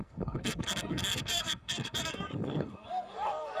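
Loud wordless shouting and yelling from players and sideline spectators close to the microphone, in a rough, jumbled burst for the first three seconds, then drawn-out rising-and-falling calls near the end.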